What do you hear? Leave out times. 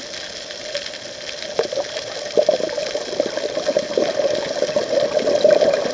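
Scuba diver's regulator breathing underwater: three long bursts of exhaled bubbles with quieter pauses between, each burst ending in a brief high hiss.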